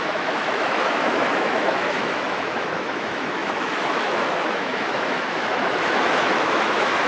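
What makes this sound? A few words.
wind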